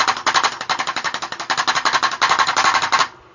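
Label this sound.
paintbrush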